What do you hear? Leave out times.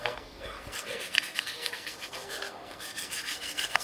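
A stiff brush scrubbing a stainless-steel gas stove top around a burner in rapid, repeated strokes.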